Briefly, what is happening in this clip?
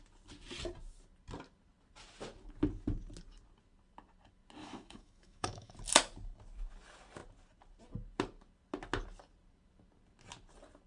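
A trading-card box and the pack inside being handled and opened by hand: scattered rustling, tearing and handling clicks.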